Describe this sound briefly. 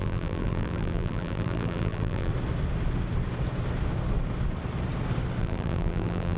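Combine harvester running while threshing barley, with a tractor engine running alongside: a steady low engine drone over an even mechanical noise.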